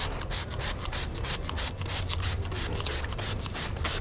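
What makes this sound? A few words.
spray bottle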